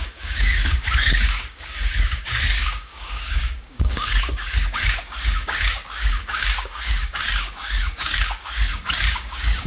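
Steady back-and-forth rubbing or scraping strokes, about two a second at first and then about three a second, with dull low thumps underneath.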